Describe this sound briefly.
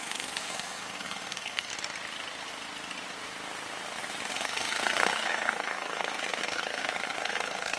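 Fishing boat engines running, with the wash of waves around the boats.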